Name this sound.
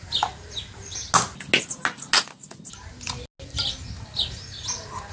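coconut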